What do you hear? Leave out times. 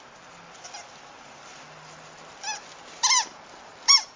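Squeaky dog toy being chewed by a dachshund.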